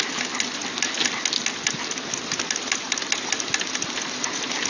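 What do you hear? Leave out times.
Two trotting dogs' claws and paws clicking rapidly and irregularly on asphalt as they pull a dog cart.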